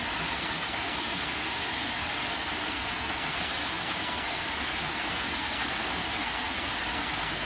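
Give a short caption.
Small waterfall pouring over a rock ledge into a shallow stream pool: a steady, unbroken rush of falling and splashing water.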